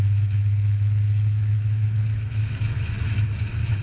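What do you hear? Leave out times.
Suzuki Samurai's engine running with a steady low drone as the 4x4 pulls away from a stop and drives along the road.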